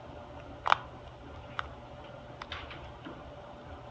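Fingers poking and pressing into slime, giving a few sharp clicking pops as trapped air breaks through; the loudest is a double pop about a second in.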